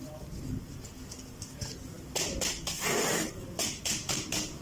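Gloved hands pressing potting soil down in a plastic pot and handling the pot. A quiet start, then from about two seconds in a run of sharp clicks and taps with short scraping rustles between.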